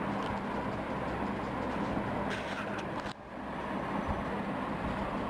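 Steady, fairly loud background noise with a low hum, briefly dipping about three and a half seconds in, with a few faint scratchy handling sounds just before.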